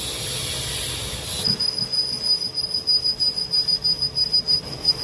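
Metal lathe machining a heat-treated steel drill-press spindle sleeve. A hissing cut gives way abruptly, about one and a half seconds in, to a steady high-pitched squeal as the boring bar cuts the bearing seat inside the bore.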